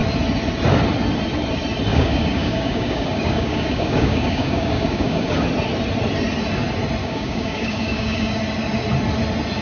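Canadian National train rolling past, a steady rumble of wheels on rail with a few louder clunks about a half, one and a half and three and a half seconds in.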